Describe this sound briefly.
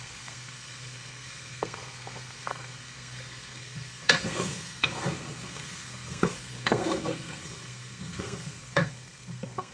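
Scattered knocks and scrapes of a chef's knife and hands on a wooden cutting board as chopped leafy greens are cut and gathered into a bowl.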